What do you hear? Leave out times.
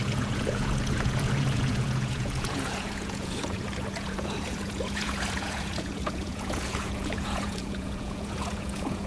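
Water rushing and gurgling along a canoe's hull under way, over the steady hum of an electric trolling motor.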